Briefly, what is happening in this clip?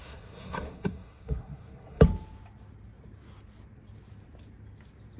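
A scraper rasps across the potter's wheel head in quick strokes, scraping off the wet clay. Scattered scrapes and knocks follow.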